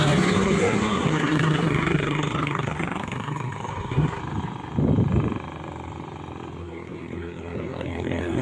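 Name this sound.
motorcycle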